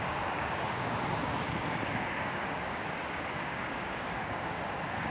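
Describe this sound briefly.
Steady outdoor city ambience: a constant, even wash of distant traffic noise.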